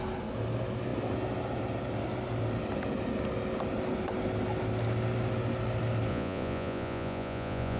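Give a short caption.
Off-road 4x4 engine running and revving in three short surges.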